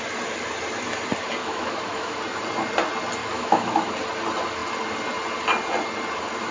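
A steel slotted spoon clinking and scraping against a steel kadai and a steel plate as fried beef pieces are lifted out and set down: a handful of short light clinks, the sharpest a little past the middle, over a steady background hum and hiss.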